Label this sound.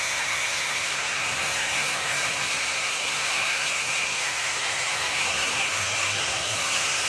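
jet engine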